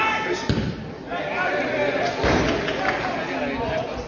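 Two dull thuds of a football being kicked, one just under a second in and a louder one past the middle, amid voices calling out across the pitch.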